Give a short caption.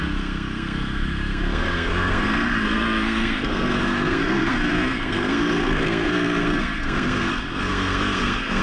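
Dirt bike engine running under changing throttle on a rough trail.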